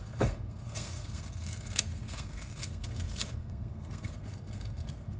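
Press-and-seal plastic wrap crinkling and rustling as it is pulled over a dish and pressed down around it. A short, louder crackle comes right at the start, then faint scattered rustles.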